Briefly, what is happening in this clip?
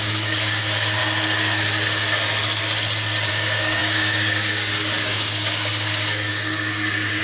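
Badland electric winch running steadily, its motor and gear train whining as it reels in cable under load while dragging an old Allis-Chalmers tractor.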